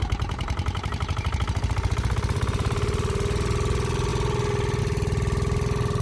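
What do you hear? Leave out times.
Miniature model single-cylinder diesel engine starting and running, belt-driving a small mill.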